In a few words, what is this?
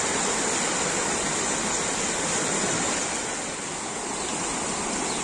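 river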